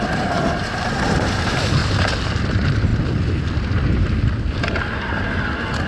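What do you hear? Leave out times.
Electric mountain bike ridden over a dirt and leaf-litter trail: tyres rolling and rattling over the ground with wind buffeting the microphone.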